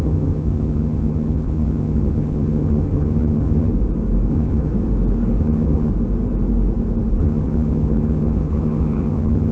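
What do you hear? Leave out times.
Car driving, heard from inside the cabin: a steady low rumble of engine and road noise.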